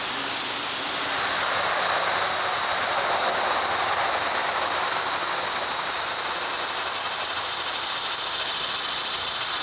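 Outdoor ambience: a high, steady insect chorus over a rushing hiss, both getting louder about a second in.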